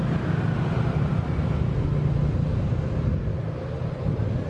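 Steady loud aircraft turbine noise, a low rumble under a broad hiss, with a faint high whine that fades in the first two seconds.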